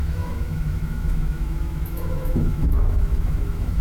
lippstadt, lippischer hof, elevator
the fascinating ans a little spooky sound of a hotel elevator driving up
soundmap nrw - social ambiences and topographic field recordings
29 September 2009, 18:56